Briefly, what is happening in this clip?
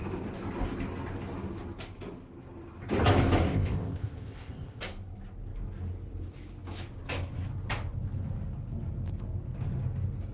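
Passenger lift heard from inside the car: the car doors slide shut after a floor button is pressed.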